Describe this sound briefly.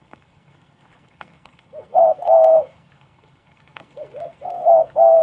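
Spotted doves cooing.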